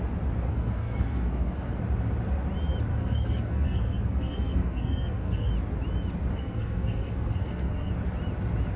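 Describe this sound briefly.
The Pacific Navigator pilot boat's engines run with a low, steady drone.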